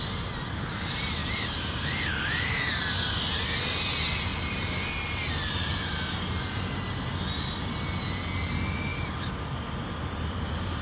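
FPV drone's motors and propellers whining, the pitch swooping up and down as the throttle changes, over a steady low rumble. The whine fades out about nine and a half seconds in.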